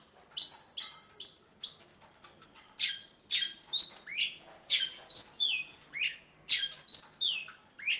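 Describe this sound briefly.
Long-tailed shrike (cendet) calling.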